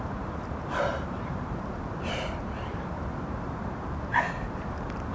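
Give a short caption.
A man's hard, short breaths out during push-ups.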